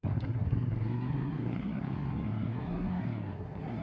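Suzuki sport quad's engine running close by, then revving up with a rising pitch as it pulls away, easing off and getting quieter near the end as the quad moves off.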